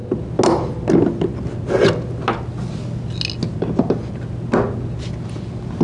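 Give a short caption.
Irregular sharp clicks, taps and clinks of a half-inch deep well socket and pliers working the plastic locking pins out of a washer's front shock absorber mounts, over a low steady hum.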